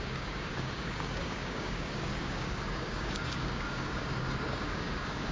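Steady wash of heavy rain and wind noise on a city street, over a low rumble of traffic.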